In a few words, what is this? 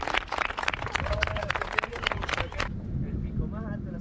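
applause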